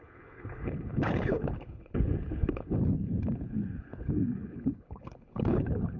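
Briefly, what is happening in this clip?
Muffled gurgling and bubbling of water with short knocks and pops, picked up by a camera held underwater.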